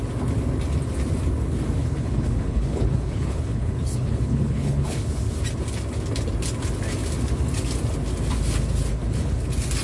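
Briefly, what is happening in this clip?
Cabin sound of a 2007 Daihatsu Terios TX with a manual gearbox being driven slowly along narrow streets: its 1.5-litre four-cylinder engine and the tyres make a steady low drone. Scattered knocks and rattles come through as the car goes over the uneven road.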